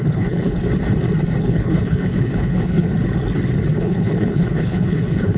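Steady low rumbling noise of a cable-mounted sky cycle moving along its steel cable, with wind on the microphone.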